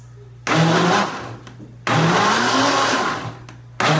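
Countertop blender pulsed three times while mixing a thick cornmeal and tapioca-starch cake batter. Each pulse is a short burst of the motor, its pitch rising as it spins up and then dying away.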